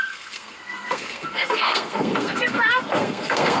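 A Jersey cow moving out of a livestock trailer, with scattered knocks and shuffling from her hooves and the trailer, and brief high-pitched voices in the background.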